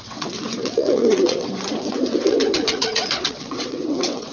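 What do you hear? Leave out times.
A loft full of domestic pigeons cooing continuously, many low calls overlapping.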